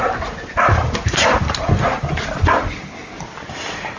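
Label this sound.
dog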